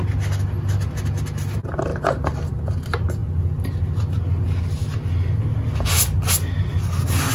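Shop towel rubbing over an engine valve cover as spilled oil is wiped up, with a few light clicks and knocks as the plastic funnel is lifted out of the oil filler. A steady low hum runs underneath.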